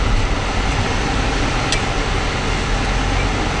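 Steady low rumble of engine and road noise inside the cabin of a moving 2006 Range Rover Sport Supercharged, with its supercharged V8. A light click comes about halfway through.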